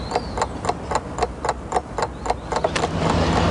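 Steady, regular ticking at about four ticks a second, with a low hum building underneath near the end.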